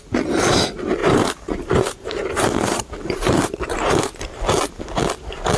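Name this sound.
ice chewing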